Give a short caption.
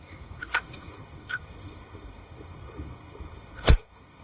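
Zippo Armor lighter's hinged chrome lid snapping.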